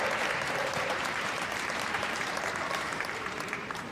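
Arena audience applauding: many hands clapping in a steady patter that thins a little toward the end.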